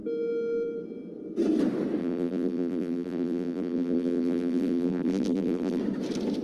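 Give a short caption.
A short beep.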